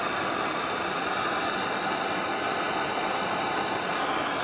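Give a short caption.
Hand-held gas torch burning with a steady hiss while heating a steel scraper blade red hot.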